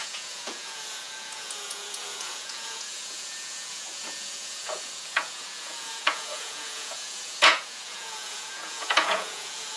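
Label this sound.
power tool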